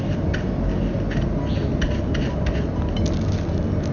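Hands pressing panko breadcrumbs onto raw chicken-and-cheese cubes: faint crumbly rustling with a few light scattered clicks.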